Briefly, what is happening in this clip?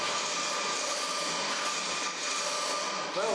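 Loud machinery noise.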